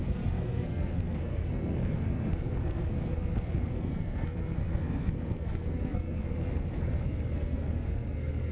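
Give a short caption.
Motorcycle engine running at cruising speed under road and wind noise, heard from the bike itself.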